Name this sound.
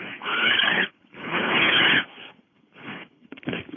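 barn owl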